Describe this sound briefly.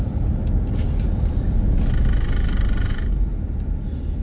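Car interior driving noise: steady low engine and tyre rumble from the moving car.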